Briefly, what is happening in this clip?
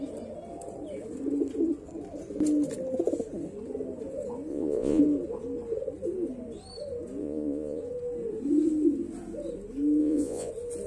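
Domestic pigeons cooing: a steady run of low, overlapping coos.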